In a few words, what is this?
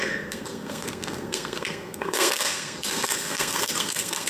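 plastic packaging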